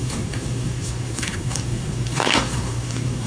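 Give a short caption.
Tarot cards being handled on a cloth-covered table.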